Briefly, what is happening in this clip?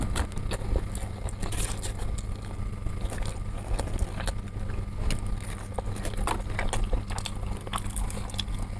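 Close-up eating sounds of chicken satay and rice: chewing and mouth noises, with many small irregular clicks and rustles from the paper wrapper and skewers, over a steady low hum.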